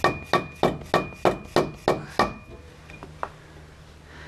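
About nine quick hammer taps, roughly three a second, on the Honda Pioneer 1000's A-arm mounting bracket, each with a light metallic ring. The taps spread the bracket, which is bent from an impact, so the new A-arm will fit. The tapping stops about two and a half seconds in.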